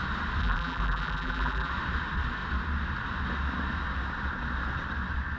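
Steady wind rush buffeting a helmet-mounted microphone while riding at speed on a road, with road noise mixed in.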